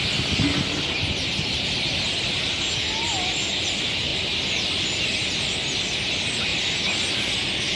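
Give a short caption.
Dense, steady chattering of a huge flock of starlings swirling overhead in a murmuration.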